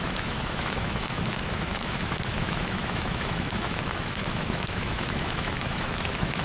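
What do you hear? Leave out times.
Rain and fireplace ambience: a steady rain hiss with scattered sharp crackling pops throughout.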